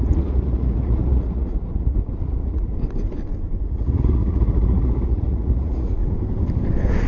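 Motorcycle running while being ridden, heard as a dense, low rumble with no clear engine note.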